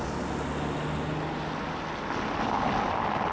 Berlin: Vermessungspunkt Maybachufer / Bürknerstraße - Klangvermessung Kreuzkölln ::: 12.10.2011 ::: 02:31